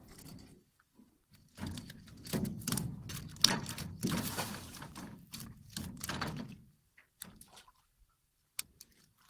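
Irregular thuds and knocks on a flat-bottomed metal boat's hull, mixed with rustling, in a busy run from about one to six seconds in, then a few single clicks near the end.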